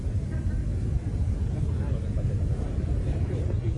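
Loud, steady low rumble with indistinct voices over it, on an audience recording of a live concert.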